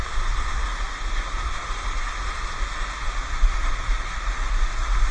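Waterfall rushing as a steady noise close by, with uneven low buffeting of wind on the microphone.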